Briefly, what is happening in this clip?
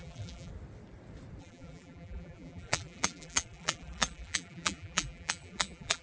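A hammer driving a tent peg into gravel.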